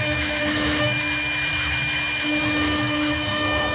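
CNC router spindle running with a steady whine, a little louder and softer by turns, while its bit engraves lines into the spoilboard, over a low rumble from the machine.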